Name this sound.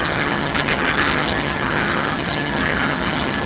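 fieldfare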